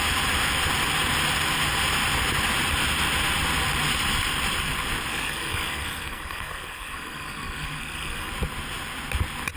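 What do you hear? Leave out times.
Sit-ski (monoski) sliding down a groomed slope.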